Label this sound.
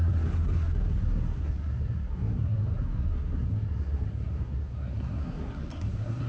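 motor vehicle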